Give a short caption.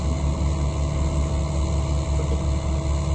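Diesel engine of a Caterpillar compact tracked excavator running steadily at a constant speed, with the machine standing still.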